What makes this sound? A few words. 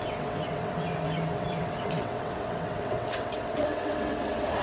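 lathe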